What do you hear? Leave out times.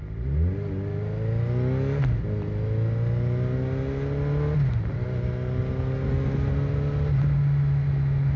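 Motorcycle engine accelerating up through the gears.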